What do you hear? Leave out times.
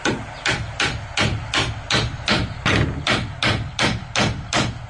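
Hammer driving nails into wooden wall planks.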